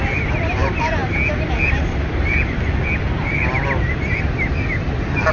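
Canada goose goslings peeping over and over, many short high calls, over a steady low rush of churning water.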